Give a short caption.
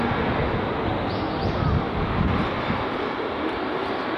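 Steady city traffic noise outdoors.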